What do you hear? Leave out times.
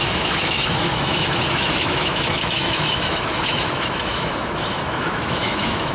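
Freight train hauled by Class 90 electric locomotive 90019 passing, its wheels clattering on the rails, the sound slowly fading as it draws away.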